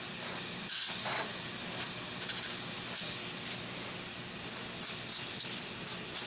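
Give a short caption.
Sharpie permanent marker drawing on paper: separate short strokes of the felt tip across the sheet.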